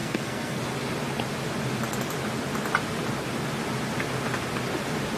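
Steady hiss from the open studio microphones, with a few faint light taps, the stylus touching a tablet screen during drawing.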